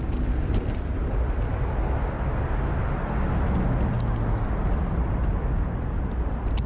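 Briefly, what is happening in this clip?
Steady wind rumble on a bicycle-mounted action camera's microphone while riding, mixed with road traffic noise, with a few light clicks.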